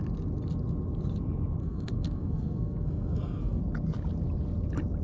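Steady low rumble of wind buffeting the microphone over open water, with a few faint clicks.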